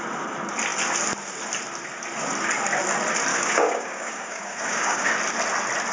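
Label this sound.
running water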